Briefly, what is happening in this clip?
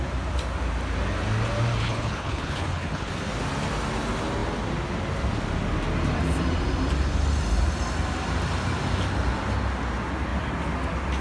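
City street traffic.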